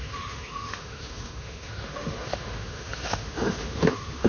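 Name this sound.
monkey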